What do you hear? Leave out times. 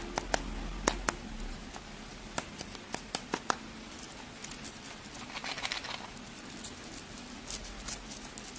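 Foil wrapper being peeled off a chocolate egg by hand: crinkling and crackling foil with scattered sharp clicks, coming in several bursts with quieter stretches between.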